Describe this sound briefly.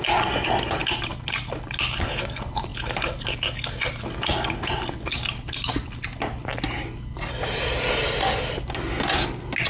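Close-up eating sounds: a person chewing and smacking on a meal of quail meat and rice, with many short clicks and clinks of dishes.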